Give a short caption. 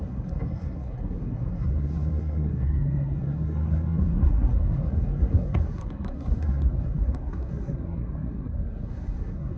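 Steady low outdoor rumble of city traffic and wind on the microphone during a sandstorm.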